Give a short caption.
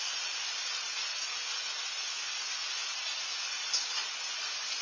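Steady, even background hiss from a night-time security camera's microphone, with a few faint brief ticks.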